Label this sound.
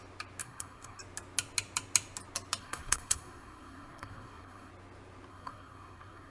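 probe tapping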